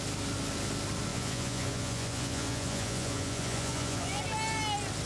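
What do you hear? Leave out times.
Motorboat engine running steadily under way, a low even hum over the rush of wind and churning wake.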